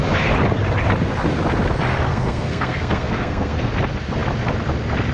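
Motorcycle engine running at a steady pace while riding, under heavy wind noise on the microphone.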